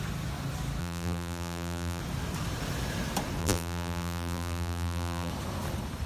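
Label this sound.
traffic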